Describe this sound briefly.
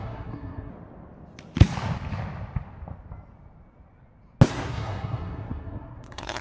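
Aerial firework shells bursting one after another.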